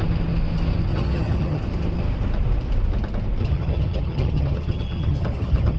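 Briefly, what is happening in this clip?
Inside a moving state-transport bus.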